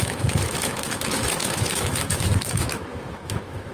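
Clear plastic jewellery pouches rustling and crinkling as they are handled, a dense run of small crackly clicks that stops about three seconds in.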